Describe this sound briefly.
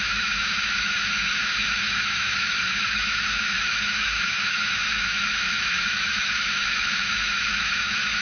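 Diamond DA40 NG light aircraft's Austro turbodiesel engine and propeller running at steady power in flight, a loud, unchanging drone with a strong hiss.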